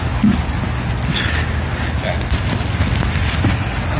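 Three brief knocks and clicks close by, the sharpest about two and a half seconds in, over a low steady rumble.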